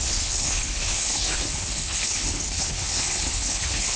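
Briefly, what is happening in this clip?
A cow feeding on dry straw: the straw rustles and crackles as it is pulled and chewed, with many short, irregular crackles over a steady hiss.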